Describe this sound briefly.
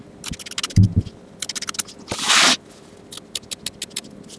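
Scissors trimming the excess off a tack-down fabric appliqué piece: runs of small quick snips broken by a few longer cutting scrapes.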